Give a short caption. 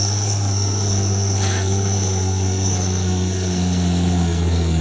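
Mitsubishi Fuso dump truck's diesel engine running as the truck comes closer, a steady low drone that grows slightly louder.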